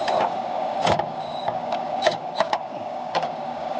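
Scattered sharp clicks and taps from hands working on the air conditioner's run capacitor and its wire terminals, about one a second, over a steady mechanical hum.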